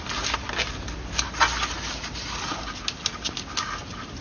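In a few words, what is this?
leatherwork handling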